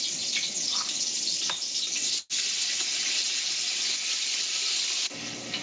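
Chopped raw corn, onion, bell pepper and tomato sizzling steadily as the mixture is scraped from a bowl into smoking-hot oil in a heavy aluminum pot. The sizzle breaks off for an instant about two seconds in and eases near the end.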